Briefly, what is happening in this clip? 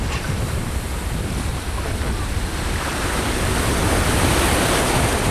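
Wind buffeting the microphone over shallow sea water washing and lapping around a wooden pirogue.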